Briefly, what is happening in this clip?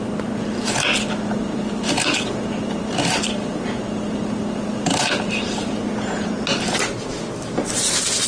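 Kitchen knife dicing red potatoes on a wooden cutting board.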